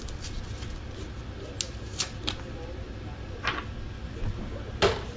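Trading cards being handled and flipped through by hand: scattered light clicks and rustles of card stock, with a few sharper snaps.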